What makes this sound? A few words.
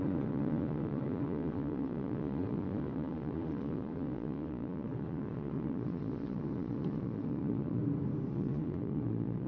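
car interior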